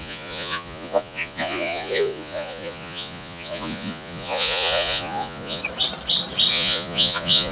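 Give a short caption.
Close-up eating sounds: wet chewing and lip smacks from mouthfuls of rice and curry, and fingers squishing rice into curry gravy.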